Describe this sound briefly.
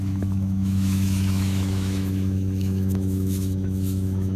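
Fingers scraping and crumbling damp sandy dirt in a riverbank dig, over a steady low hum.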